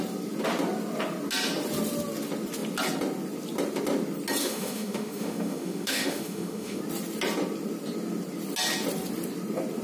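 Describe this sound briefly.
Metal ladle stirring and pressing rice vermicelli soaking in hot water in a wok.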